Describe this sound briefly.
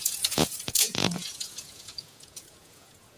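Dry branches and brushwood crackling and snapping as they are pulled at by hand.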